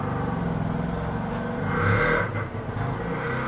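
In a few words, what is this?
vehicle engine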